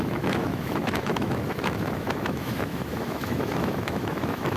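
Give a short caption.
Loud, steady wind buffeting on the microphone from travelling on a moving road vehicle, mixed with the road and engine noise of passing traffic; no horn is sounding.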